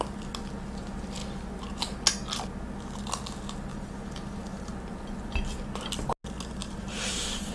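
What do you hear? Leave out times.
Close-miked chewing and biting of a fried Korean corn dog.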